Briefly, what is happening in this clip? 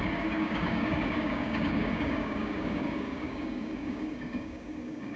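A JR West 115 series electric train passing along the line.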